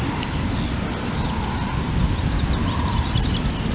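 A low, uneven rumble under open-air noise, with songbirds calling over it: two short falling whistles in the first second and a quick burst of chirps about three seconds in.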